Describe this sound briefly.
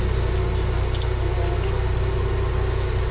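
Steady low machine hum in a metal shop, with a few light metallic clicks as small machined aluminium parts are handled and pulled from a fixture.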